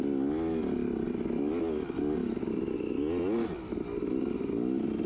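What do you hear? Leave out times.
Dirt bike engine running hard on a trail ride, the revs rising and falling over and over as the throttle is rolled on and off, with a few brief drops where the rider lets off.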